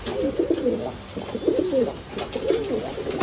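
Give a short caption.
Several highflyer pigeons cooing at once, their low warbling coos overlapping continuously. A few faint clicks come through now and then.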